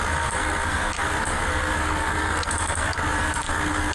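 Scattered computer mouse and keyboard clicks, single clicks at first and small quick clusters later, over a faint steady hum.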